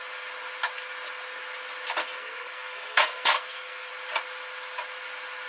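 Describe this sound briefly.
Sheet-steel door bottom patch panel scraping and rubbing against the truck door shell in short bursts as it is shifted and fitted by hand, over a steady hum.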